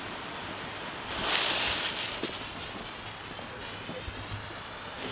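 Firework rocket, a Nico ring rocket, launching: a brief loud whoosh about a second in, fading to a steady faint hiss.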